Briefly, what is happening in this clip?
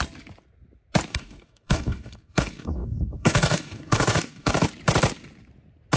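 Short-barrelled AR-15-style carbine firing rapid shots.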